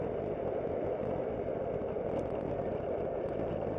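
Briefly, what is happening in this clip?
Aprilia SportCity scooter on the move, heard from a dashcam mounted on it: a steady blend of engine and wind noise.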